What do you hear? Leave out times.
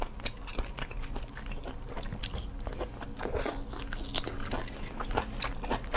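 Close-miked mouth sounds of someone biting and chewing raw arctic surf clam sashimi: a dense run of small clicks and smacks, over a steady low hum.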